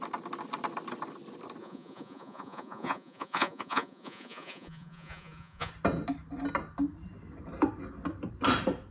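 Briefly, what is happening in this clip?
Handling noise from wiring work in an inverter's terminal compartment: wires rustling and scattered small clicks.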